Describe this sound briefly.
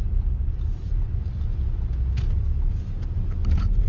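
Steady low rumble inside an Audi Q7's cabin while driving: road and drivetrain noise.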